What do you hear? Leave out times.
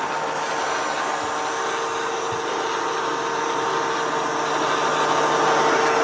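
Taurus Striker Mini robot vacuum cleaner running over carpet: a steady motor whine over a hum, growing gradually louder as the robot comes closer.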